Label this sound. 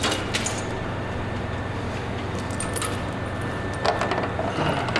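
tire chain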